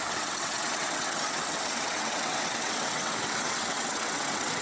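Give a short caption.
Massey Ferguson 241 DI tractor's three-cylinder diesel engine running with its front-mounted reaper cutting tall grass.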